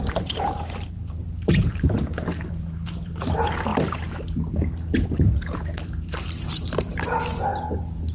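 Kayak paddling: water sloshing at the paddle strokes, with a few sharp knocks about one and a half, three and a half and four and a half seconds in.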